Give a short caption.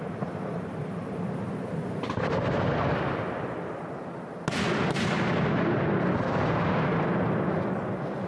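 Aerial firework shells bursting in a professional display.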